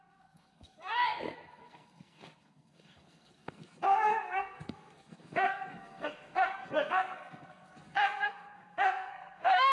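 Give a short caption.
Huskies barking and yelping in short, high-pitched, excited calls.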